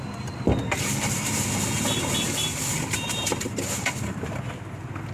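Puffed rice and spices being stirred in an aluminium tin: a dry rustling, with a few sharp metal clinks against the tin about a second in and again near four seconds. A steady traffic hum runs underneath.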